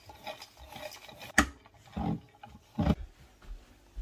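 Kitchen handling sounds: crockery and utensils being moved and knocked on a worktop while coffee is made. The loudest is a sharp clack about one and a half seconds in, followed by two duller knocks and a few light ticks.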